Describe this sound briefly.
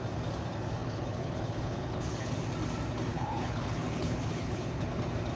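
A steady low rumble of machinery or ventilation noise, with faint voices now and then.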